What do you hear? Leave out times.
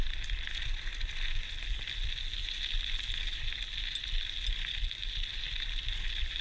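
GT Outpost Trail mountain bike rolling fast over a gravel track: a steady crackling hiss from the tyres on the stones, with many small clicks and rattles, and a low rumble of wind on the chest-mounted GoPro's microphone.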